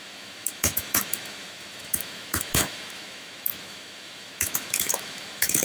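Typing on a computer keyboard: sharp keystroke clicks in small irregular bursts of a few keys at a time, with pauses of about a second between bursts.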